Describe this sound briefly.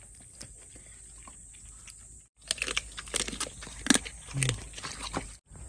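A pet chewing and crunching raw chicken, with wet clicks and sharp crunches.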